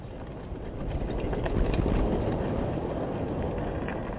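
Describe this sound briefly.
Mountain bike riding fast down a dirt singletrack: tyres rolling over dirt and leaf litter with a steady rush of wind on the microphone.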